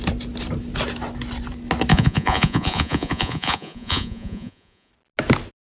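Typing on a laptop keyboard: a fast run of key clicks that stops about three and a half seconds in, followed by one more click.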